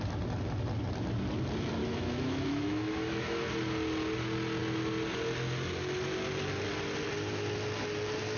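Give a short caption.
Pulling tractor's engine idling.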